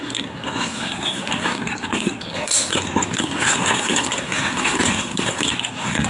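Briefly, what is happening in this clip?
Scissors cutting through a plastic parcel wrapped in packing tape, the plastic crinkling and rustling as it is handled.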